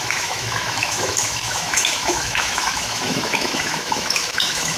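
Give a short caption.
Paripu vada (chana dal fritters) deep-frying in hot oil: a steady sizzle with scattered small crackles and pops.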